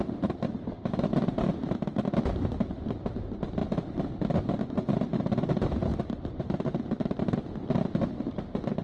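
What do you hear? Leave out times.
Aerial firework shells bursting in a dense, almost unbroken barrage of bangs and crackle from a professional display.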